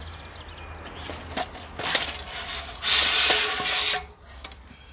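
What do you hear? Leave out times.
Fishing pole sections sliding and rubbing against each other and the holdall as they are pulled out and laid across it, in irregular scraping surges.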